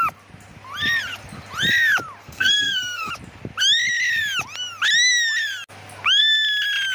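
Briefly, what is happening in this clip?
Several young kittens meowing over and over, calling for their mother.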